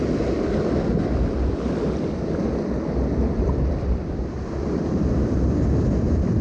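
Sea surf washing against the shore rocks in heavy swell, a steady wash of water, with wind buffeting the microphone as a low rumble.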